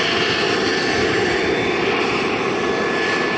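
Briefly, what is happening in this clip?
JetCat PHT3 gas turbine and rotor of a model Hughes 500E helicopter in flight.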